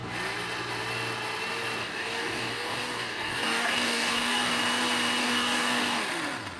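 Electric countertop blender running, pureeing chopped sponge gourd (luffa), with a steady motor whine. About three and a half seconds in it gets louder, and near the end the motor spins down and stops.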